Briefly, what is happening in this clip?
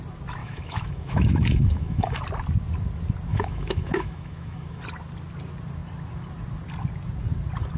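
Insects trilling steadily in a fast, even pulse.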